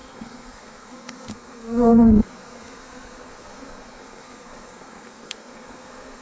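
Honeybees buzzing steadily around an opened hive. About one and a half seconds in, a bee passes close by and its buzz is briefly loud for about half a second, and a few faint clicks come through.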